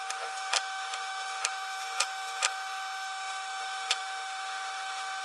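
A running shop machine gives a steady whine with a light hiss. About seven short sharp clicks and taps sound over it as painter's tape and a clear template are handled on the wooden board.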